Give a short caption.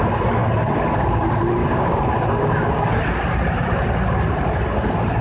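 Kintetsu 6020 series electric train running, heard from inside the front cab: a steady rumble of wheels on rail.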